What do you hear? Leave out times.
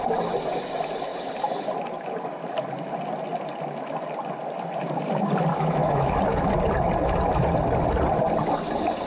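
Scuba diver breathing through a regulator underwater: a short hiss on each inhale.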